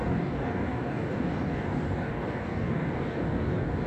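Steady city traffic noise, an even rush with no distinct events standing out.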